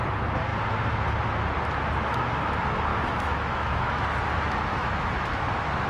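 Steady outdoor background noise with an uneven low rumble of wind on the camera microphone and a band of hiss; a few faint distant knocks sound now and then.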